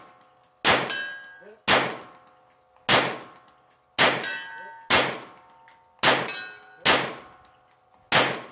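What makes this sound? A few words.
handgun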